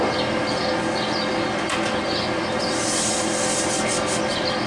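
A ceramic pepper pot is set down on a kitchen worktop with a sharp knock, followed by a small click about two seconds in and then faint, soft rubbing sounds.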